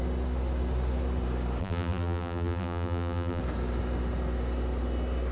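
Skid-steer loader engine running steadily under load, driving the hydraulic log splitter down through a large wood round. There is a sharp crack about two seconds in and a lighter one near the end.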